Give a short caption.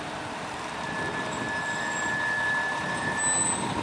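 Mechanical Federal Signal Q siren winding down.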